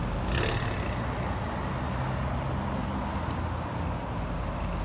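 Ford Mustang 2.3 EcoBoost's turbocharged four-cylinder engine idling steadily, a low even rumble from the exhaust.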